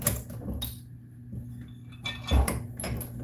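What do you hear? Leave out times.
Dillon 550C progressive reloading press being worked to crimp a 9mm cartridge: irregular metal clicks and clinks from the press.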